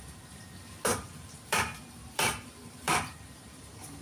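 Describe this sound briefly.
A blade chopping into a forest red gum branch being shaped into a didgeridoo.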